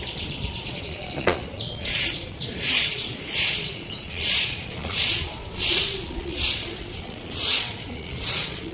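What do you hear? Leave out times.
Long-handled stick broom sweeping leaves and grit across a concrete and paving-block walkway.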